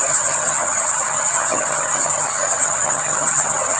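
Crickets trilling steadily: a constant high-pitched, finely pulsing chirr with no break, heard faintly under room hiss.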